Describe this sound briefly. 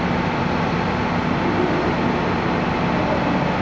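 Steady train noise at a railway station: rolling cars and running machinery with a constant hum underneath, at an even loudness throughout.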